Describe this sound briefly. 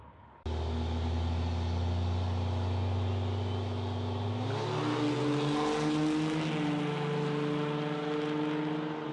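Diesel pickup truck engines running hard on a drag strip, the pitch holding high and steady after a sudden loud start.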